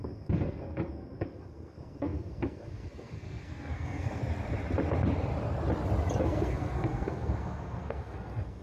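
Fireworks going off: scattered sharp bangs and pops, thickening into a dense stretch of booms and crackling about four to seven seconds in.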